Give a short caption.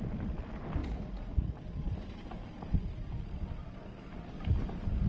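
Mountain bike riding down a dirt downhill trail: steady low rumble of tyres over the ground, with irregular knocks and thumps as it goes over bumps.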